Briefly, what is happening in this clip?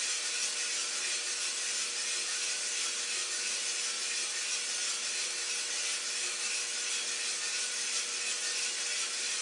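Iroster 600 coffee roaster running through its roast: steady fan and motor noise with a constant hum, and beans rustling as they tumble in the drum. There are no cracks yet.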